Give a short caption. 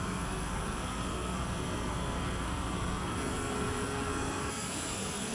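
Steady engine and machinery noise with a constant high-pitched whine.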